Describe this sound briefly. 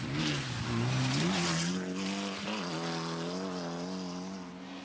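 Rally cars' engines revving hard and going up and down through gear changes, several cars in turn, with the hiss and spray of tyres on the loose stage surface.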